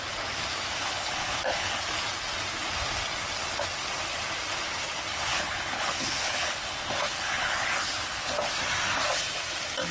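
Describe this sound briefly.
Bok choy and vegetables sizzling as they are stir-fried in a wok, with chopsticks clicking against the pan now and then.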